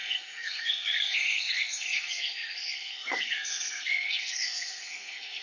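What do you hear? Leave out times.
Many small songbirds chirping and singing at once, their short calls and trills overlapping without a break, with a faint steady hum beneath.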